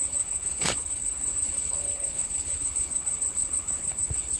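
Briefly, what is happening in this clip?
Insects chirring in a steady, high, shrill drone.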